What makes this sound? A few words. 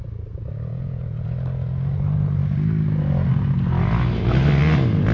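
motorcycle engine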